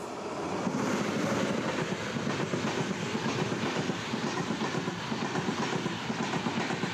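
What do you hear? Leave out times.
A passenger train hauled by an electric locomotive passing close by on the next track, heard from the open door of a moving train.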